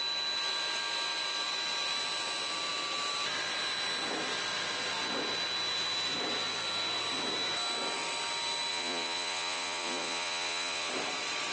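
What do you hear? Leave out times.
Automatic aluminum cutting saw (DS A450) running and cutting through a hollow aluminum tube: a loud, steady machine noise with a high-pitched whine.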